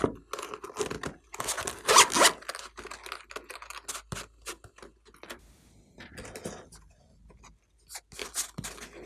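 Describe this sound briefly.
Slime being mixed and worked.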